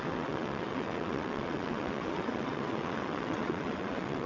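Fast river current rushing over rocks through riffles and small rapids, a steady, even rush of water.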